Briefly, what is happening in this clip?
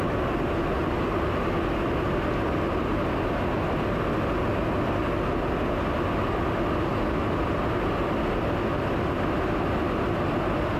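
Steady in-flight noise inside a KC-135 Stratotanker's boom operator pod: engine drone and rushing air, even and unchanging, with a faint hum running through it.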